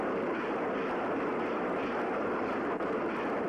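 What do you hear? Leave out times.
Multiple rocket launcher firing a ripple salvo.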